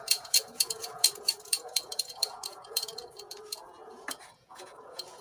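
Bangles clinking on the wrists in quick, irregular ticks as hands roll semolina dough into balls on a steel plate, about four ticks a second at first, then only a few.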